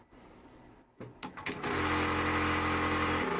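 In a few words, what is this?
sewing machine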